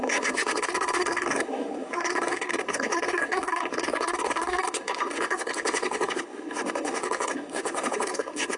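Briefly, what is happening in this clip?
Razor blade scraping grease and grime off an old wooden hammer handle, in repeated short strokes with brief pauses between them.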